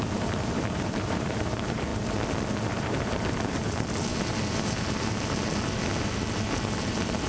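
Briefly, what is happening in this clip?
DJI Phantom quadcopter's motors and propellers buzzing steadily, heard from the camera on board, with wind rushing over the microphone.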